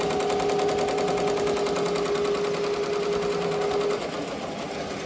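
Ricoma multi-needle embroidery machine stitching lettering into a denim jacket: a fast, even rattle of needle strokes over a steady hum. The hum drops away about four seconds in and the sound gets a little quieter.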